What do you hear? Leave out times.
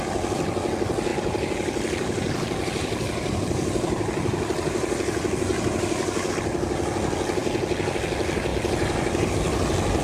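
TCDD DE 24000 diesel-electric locomotive's engine running with a steady drone under power, heard from a coach further back in the train along with the rush of the moving train.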